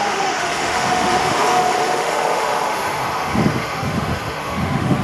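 A Southern Class 377 electric multiple unit running away along the line, its running noise and a steady whine fading as it recedes. Wind buffets the microphone in gusts over the second half.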